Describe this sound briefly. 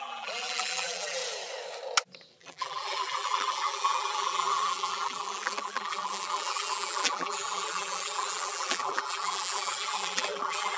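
Steady whine of a radio-controlled model dump truck's small electric motor and gearbox as it drives.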